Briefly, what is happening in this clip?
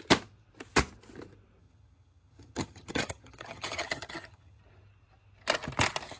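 A hard plastic VHS clamshell case being handled and the videocassette taken out and turned over.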